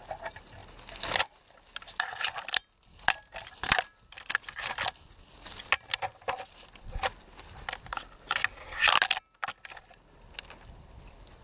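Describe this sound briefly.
Dry oak leaves and twigs crackling and scraping close against a helmet-mounted camera as a climber moves through the tree's crown, in irregular clusters of crunches and rustles.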